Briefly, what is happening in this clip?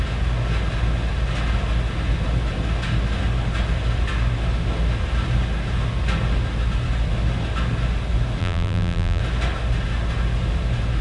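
Rain falling on a tin roof, with scattered sharper ticks of single drops over a steady low rumble of thunder.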